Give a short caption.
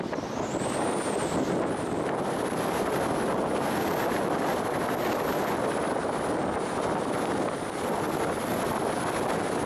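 Strong wind buffeting the microphone: a steady, loud rushing noise that rises and falls in gusts.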